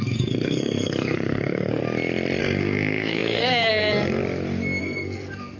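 A passing vehicle's engine, loud and steady, growing to its loudest about four seconds in and then fading away near the end.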